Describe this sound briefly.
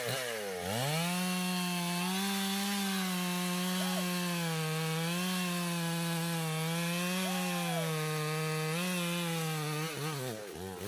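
Stihl chainsaw cutting into a teak trunk at full throttle.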